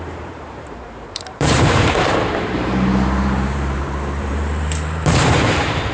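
Aerial fireworks bursting: two loud bangs about three and a half seconds apart, each trailing off in a rumble, with smaller cracks around them. A low steady hum runs between the bangs.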